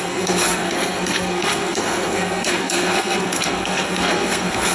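Sauce simmering in a frying pan as it is stirred with wooden chopsticks: a steady sizzling hiss with scattered light ticks and clicks.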